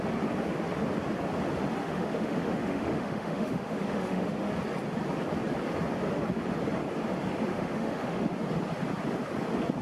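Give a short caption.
Steady rushing and splashing of a small waterfall cascade pouring into a shallow rocky pool, churning around a bather.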